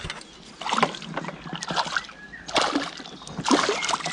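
Water splashing in several short bursts about a second apart as a mesh landing net is swept through the water to scoop up a hooked perch.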